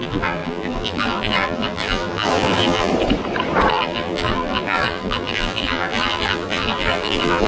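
Footsteps on wet beach sand, an irregular run of short scuffs, over the steady wash of breaking surf.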